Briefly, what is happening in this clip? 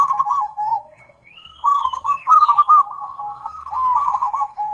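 Several zebra doves (perkutut) calling at once, their rapid staccato coos overlapping.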